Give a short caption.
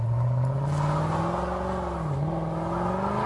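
Mercedes-Benz CL63 AMG V8 with its exhaust resonators deleted, revving hard while the car spins its rear tyres in a burnout, the engine pitch rising and falling.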